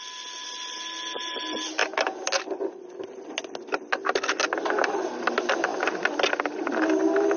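Small cordless angle grinder whining steadily, then cutting off about one and a half seconds in. A string of metallic clinks and knocks follows as cut metal rods are handled and laid on a metal workbench, the loudest a sharp clank a little under two and a half seconds in.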